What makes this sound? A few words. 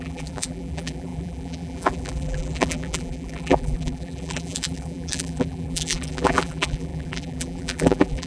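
parts handling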